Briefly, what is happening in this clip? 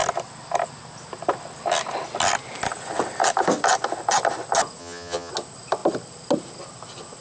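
Ratchet wrench clicking in short runs with pauses, mixed with small knocks and rattles, as the bolts holding the riding mower's engine cover are loosened.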